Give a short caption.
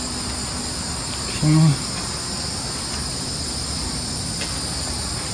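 Steady high-pitched chorus of insects, several even shrill tones running without a break.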